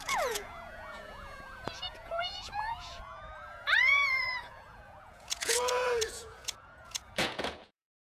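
Several police sirens wailing over one another, with sharp clicks like a camera shutter and loud, wailing vocal cries about three and a half and five and a half seconds in.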